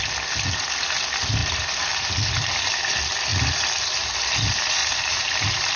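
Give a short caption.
Batter-coated banana fritters deep-frying in hot vegetable oil in a stainless steel saucepan, the oil sizzling and bubbling with a steady hiss.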